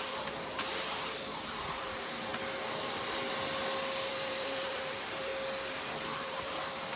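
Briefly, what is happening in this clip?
Craftsman vacuum running steadily with a constant high-pitched motor whine over a rushing airflow hiss, its floor nozzle being pushed over carpet.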